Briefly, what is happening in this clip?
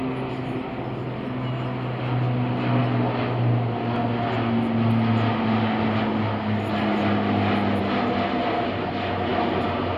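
Lockheed C-130 Hercules four-engine turboprop approaching and passing low overhead: a steady propeller drone with a low hum that grows steadily louder.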